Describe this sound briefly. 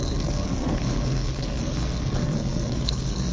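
Motor vehicle running at a steady speed, its engine humming under loud road and wind noise.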